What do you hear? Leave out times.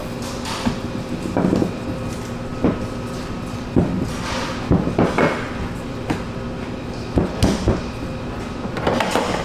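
A wooden rolling pin and gloved hands working bagel dough on a stainless-steel work table, with dough rings set down on a sheet pan: irregular knocks and clacks, some in quick clusters, over a steady faint hum.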